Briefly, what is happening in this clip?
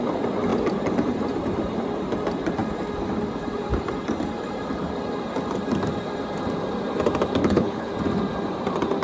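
Ride-on miniature railway train rolling along the track: a steady rumble of steel wheels on rail with rapid clicking over the rail joints and a steady gear whine from the electric drive.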